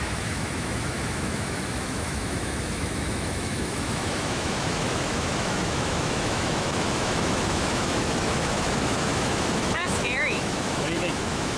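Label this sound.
river rapids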